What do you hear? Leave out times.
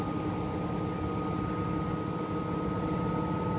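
Two front-loading washing machines, an AEG Öko-Lavamat and a Whirlpool FSCR70420, running together on rinse-and-spin cycles. Their motors give a steady whine of several tones over a low hum, creeping slowly upward in pitch.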